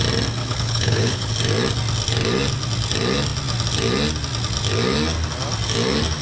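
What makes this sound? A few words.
scooter engine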